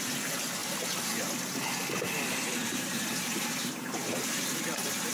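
Steady, quiet noise of water lapping against a small boat's hull, with a few faint clicks.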